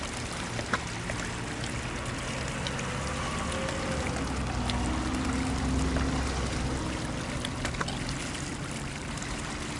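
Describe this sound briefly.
River water lapping and trickling at the shoreline.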